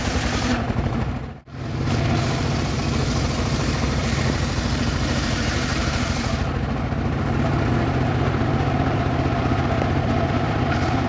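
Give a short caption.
Engine-driven circular saw bench ripping a weru log into boards: the engine runs steadily under load beneath the blade's continuous cutting hiss.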